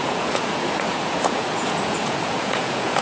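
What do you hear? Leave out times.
Stone pestle pounding chillies in a stone mortar.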